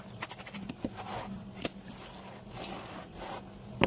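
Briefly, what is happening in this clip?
Wooden screed board being drawn and sawn across wet concrete to level a slab, giving gritty scraping with irregular clicks and taps.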